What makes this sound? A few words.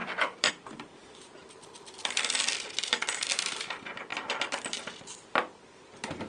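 coins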